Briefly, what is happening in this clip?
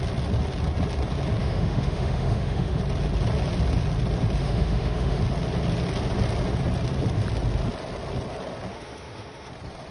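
Heavy rain drumming on a car, heard from inside the cabin as a steady rushing noise with a deep rumble.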